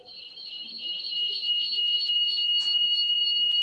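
A steady, high-pitched ringing tone with two pitches together, swelling over the first second or so and then holding.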